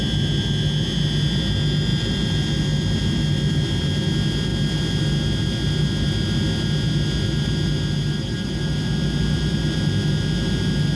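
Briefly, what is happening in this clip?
Cabin noise of a Tupolev Tu-154M on approach: the steady roar of its rear-mounted Soloviev D-30KU-154 turbofans, a low rumble under a whine of several tones.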